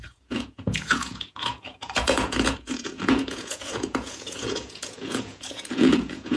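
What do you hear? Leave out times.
Ice cubes being crunched and chewed in the mouth: a long, irregular run of crisp cracks and crunches, with a couple of heavier thuds.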